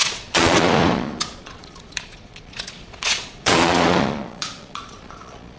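Two 12-gauge shots from a Mossberg Maverick 88 pump-action shotgun, about three seconds apart, each ringing on with a long echo off the indoor range walls. Between them come smaller sharp clacks as the pump action is worked.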